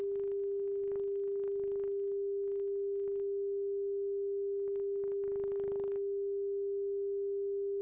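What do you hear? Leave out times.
Channel 5 test-transmission tone.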